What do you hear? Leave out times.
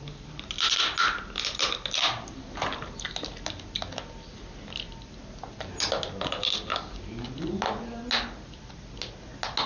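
Snow crab claws and shells being cracked and broken apart by hand: clusters of sharp cracks and snaps, three bursts spread over the stretch.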